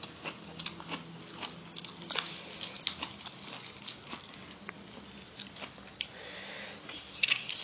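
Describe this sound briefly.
Close-miked eating: a person biting and chewing spicy Thai squid salad wrapped in crisp lettuce and raw vegetables, with irregular crunches and wet chewing sounds.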